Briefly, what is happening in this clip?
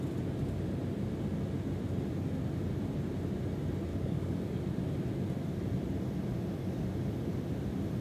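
Steady low cabin rumble of a jet airliner in flight, heard from inside the passenger cabin by a window seat.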